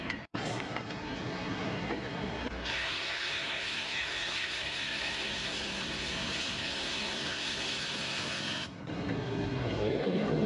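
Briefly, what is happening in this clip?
Milwaukee cordless electric ratchet spinning loosened exhaust manifold bolts out.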